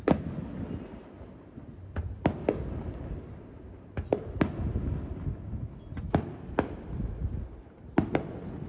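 Aerial firework shells bursting: about ten sharp bangs at uneven intervals, several in quick pairs, each followed by a low, echoing rumble.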